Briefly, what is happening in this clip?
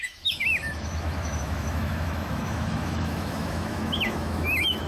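Small birds chirping in quick, repeated short notes.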